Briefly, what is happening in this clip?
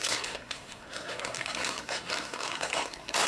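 Plastic packaging crinkling and rustling in irregular bursts while a model kit's decal sheet is unwrapped.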